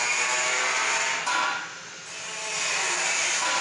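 A loud, steady whirring machine noise that drops away briefly about two seconds in.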